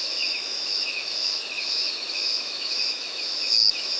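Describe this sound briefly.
Night chorus of crickets and other insects with a steady high trill.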